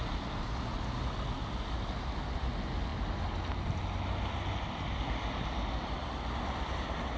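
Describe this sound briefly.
Steady road traffic noise of cars and a lorry passing at a roundabout.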